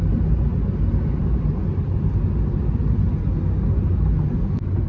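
Car driving at a steady speed: a continuous low rumble of road and engine noise.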